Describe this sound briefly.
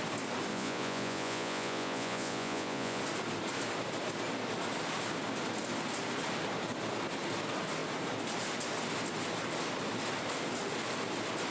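Seed-potato sizer and cutter line running steadily: a dense, even rattle of sizer rolls, conveyor chains and potatoes tumbling through the machine.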